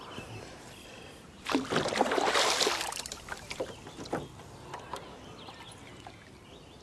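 Water splashing for about a second and a half, starting about one and a half seconds in, as a hooked northern pike thrashes at the surface beside the boat. Scattered light clicks follow over a low steady wash of water.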